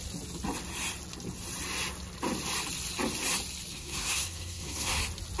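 Hand washing of a pickup truck: repeated scrubbing or splashing strokes of water and brush, about one every half second to a second, over a low steady hum.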